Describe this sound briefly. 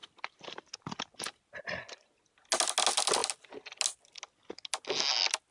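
Crunching and crackling in dry forest litter and twigs.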